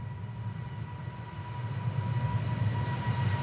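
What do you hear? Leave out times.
Large jet airliner taking off.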